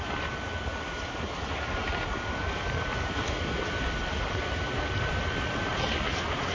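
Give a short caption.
A vehicle in motion: a steady low rumble and road noise.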